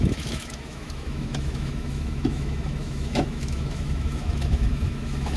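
Car engine idling, heard from inside the cabin as a steady low hum, with a low thump right at the start and a few faint clicks.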